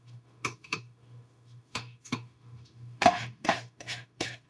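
Metal spoon tapping and scraping against a plastic mixing bowl while chopped vegetables are worked out of it: a few scattered sharp taps, then a quicker run of taps, about four a second, in the last two seconds.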